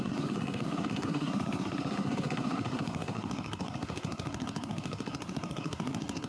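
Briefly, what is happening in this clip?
Onan diesel engine of an Economy garden tractor running steadily while the tractor drives along, loud, with a fast even pulse.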